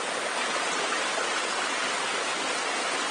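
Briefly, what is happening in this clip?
Steady, unchanging sound of a running stream: a nature-sound recording laid over the pictures.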